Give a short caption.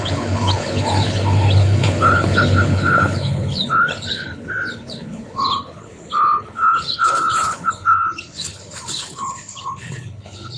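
Week-old chicks peeping in a steady string of short notes while they peck at feed.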